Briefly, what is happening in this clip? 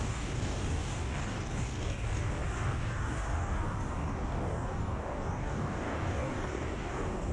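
Loud wind rushing over a GoPro's microphone at riding speed, mixed with a snowboard's edges scraping over hard snow. The scrape swells and fades several times through the run.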